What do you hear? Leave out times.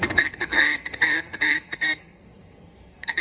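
A duck call with a bois d'arc (Osage orange) insert in a green barrel, blown in three runs of short, rapid quacks.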